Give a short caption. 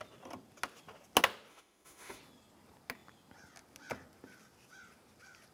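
Plastic push-pin retainers being pressed into a plastic radiator cover: scattered sharp clicks and snaps.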